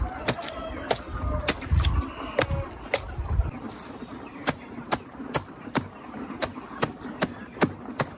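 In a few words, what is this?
knife chopping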